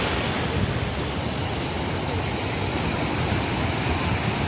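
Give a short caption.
Ocean surf: low waves breaking and washing up a sandy beach in a steady rushing wash.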